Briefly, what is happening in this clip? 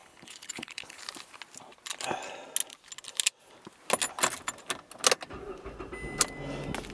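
Keys jangling, with irregular clicks and rattles of handling.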